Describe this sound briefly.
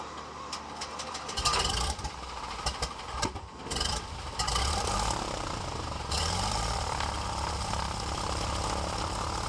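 Single-engine light aircraft's piston engine being started: the starter turns it over.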